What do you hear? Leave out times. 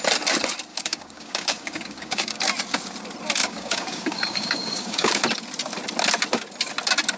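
Sharp cracks, knocks and metallic clanks of a wrecked car body being crushed and broken apart, over the steady running of a tracked armoured vehicle's engine.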